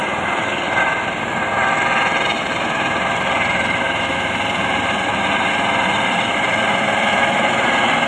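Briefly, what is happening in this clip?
Light helicopter's engine and rotor running loud and steady as it comes down onto the helipad and sits with the rotor still turning.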